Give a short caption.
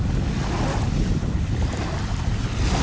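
Wind buffeting the microphone over the wash of choppy sea water, with surges of splashing a few times.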